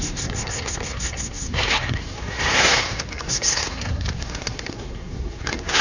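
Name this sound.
cat food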